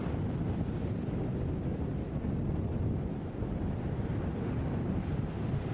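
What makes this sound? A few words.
ocean waves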